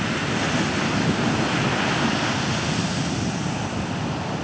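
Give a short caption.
Big ocean waves breaking and crashing in heavy surf, with wind on the microphone.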